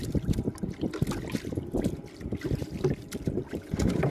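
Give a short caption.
Water splashing and trickling around a small fishing boat, with irregular knocks and clatter on the hull as the boat is moved to a new spot.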